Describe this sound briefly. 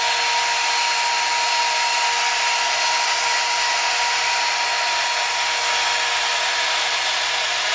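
Compact trim router running at a constant full speed with a steady high whine, routing a circle into a wooden guitar top.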